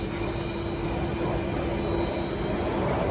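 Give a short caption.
Alstom Metropolis C830 metro train heard from inside the car as it pulls out of the station and speeds up into the tunnel.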